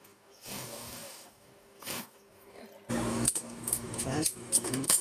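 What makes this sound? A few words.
sewing machine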